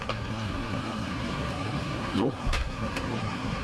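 A steady low mechanical hum with an engine-like drone, and a brief low thump a little past halfway.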